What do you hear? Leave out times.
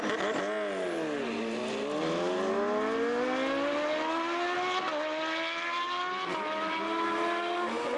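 Kawasaki Ninja H2 and turbocharged Suzuki Hayabusa sportbike engines at full throttle in a drag race, the pitch climbing through each gear and dropping at every upshift.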